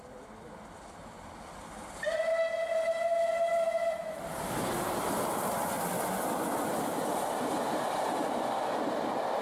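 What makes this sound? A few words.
steam train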